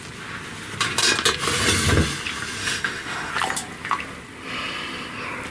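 A few metal clinks and knocks on a stainless steel bush pot as a food pouch is pulled out of its hot water, the sharpest about half a second in, followed by softer ticks and water trickling from the pouch back into the pot.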